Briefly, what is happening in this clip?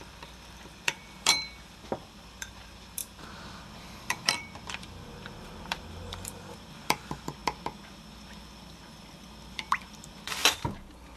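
A wooden spoon stirring sauce and knocking against a ceramic bowl, with a few scattered clinks.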